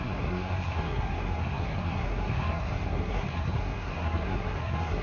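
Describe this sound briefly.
Volvo B9TL bus's straight-six diesel engine and Voith automatic gearbox heard from inside the passenger saloon while the bus drives.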